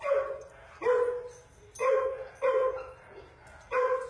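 A Doberman barking, five loud barks about a second apart.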